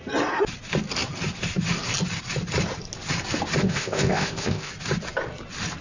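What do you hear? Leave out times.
A PVC pipe being twisted by hand to cut its way through the foam of an insulated concrete form wall, making a pipe penetration.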